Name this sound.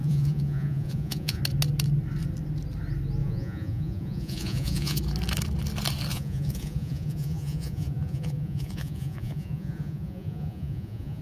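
candy wrapper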